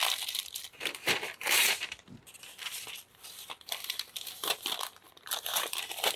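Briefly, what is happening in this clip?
Brown masking paper crinkling and rustling as it is drawn off a 3M hand masker with painter's tape and pressed onto a wall.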